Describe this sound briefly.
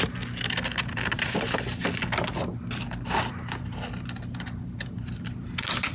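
Small craft handling sounds: metal tweezers and a thin plastic decal sheet clicking, tapping and rustling in quick irregular ticks.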